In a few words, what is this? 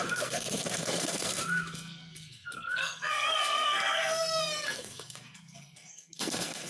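pigeon wings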